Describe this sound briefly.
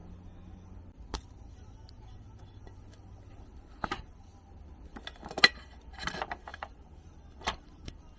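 Scattered small clicks and taps of small plastic parts, a blue block on a black rail, being handled and worked apart by hand over a stainless steel tray.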